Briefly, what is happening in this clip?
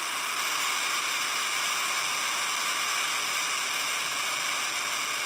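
RS-25 liquid-fuelled rocket engine firing at steady thrust during a static test, heard as an even, hissing rush with little deep rumble.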